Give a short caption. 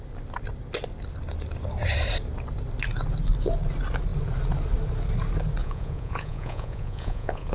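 A person chewing and biting fried chicken eaten by hand, close to the microphone, with many short wet smacks and crunchy clicks.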